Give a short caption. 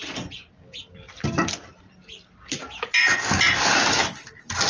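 Scraping and swishing of a straightedge and hand tools spreading a thin sand-and-cement topping over a freshly compacted concrete floor, in irregular strokes.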